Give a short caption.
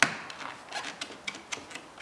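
Knocks and clicks of hands working hoses and clamps off a plastic coolant expansion tank in a car's engine bay.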